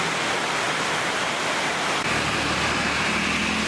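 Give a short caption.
Heavy rain hissing steadily.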